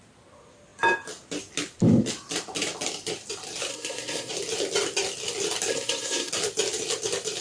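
A knock about two seconds in, then a wire balloon whisk beating runny egg-and-milk cake batter in a glass bowl: a fast, continuous run of ticking strokes against the glass.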